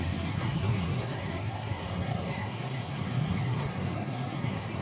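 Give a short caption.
Heavy diesel trucks and cars passing on a hill road, their engines running under load in a steady low drone.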